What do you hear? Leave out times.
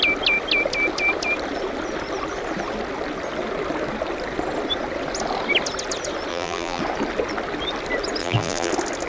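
Steady flow of a small creek trickling over rocks, with several birds chirping and calling over it.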